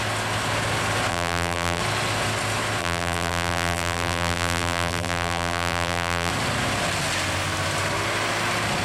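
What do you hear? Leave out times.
Tractor diesel engine working hard to drive a forestry mulcher that shreds standing poplar trees.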